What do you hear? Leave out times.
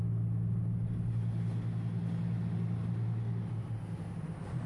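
Dodge Ram's 5.9 L Cummins inline-six diesel heard from inside the cab at road speed, a loud, steady drone.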